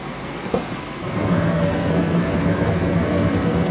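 A low, steady mechanical hum that grows louder about a second in, with a faint knock just before.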